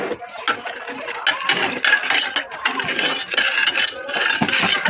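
Kitchen utensils clinking and knocking against dishes in an irregular run of sharp clicks, as lemon juice is made by hand.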